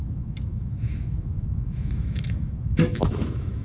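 A bow shot: the snap of the string on release, then about a quarter second later the sharp smack of the arrow striking the bag target, the louder of the two.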